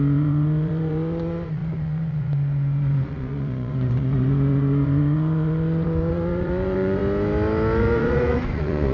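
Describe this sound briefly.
Motorcycle engine under way, its pitch climbing and falling over and over as the rider accelerates and slows, with sudden steps in pitch at gear changes, over a steady rush of wind noise.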